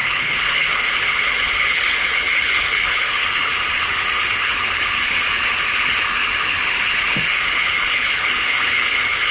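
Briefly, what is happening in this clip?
Handheld hot-air plastic welding gun blowing steadily: a constant hiss with a faint steady whine in it.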